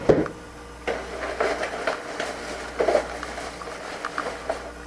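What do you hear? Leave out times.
Plastic bags and brown packing paper rustling and crinkling as parts are lifted out of a cardboard shipping box, with a few knocks from the box and parts, over a steady low hum.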